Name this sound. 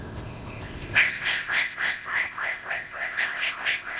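cockatoo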